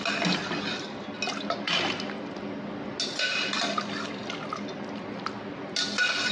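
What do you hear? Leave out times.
Boiled mutton trotters and their stock being poured into a pan of masala, the liquid splashing in.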